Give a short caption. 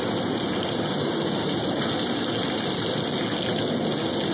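Heavy wind-driven downpour, a steady rush of rain falling on a clay tile roof and the street.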